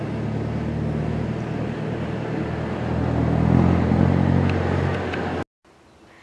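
A motor vehicle engine running steadily, growing louder about two and a half seconds in, then cut off suddenly near the end.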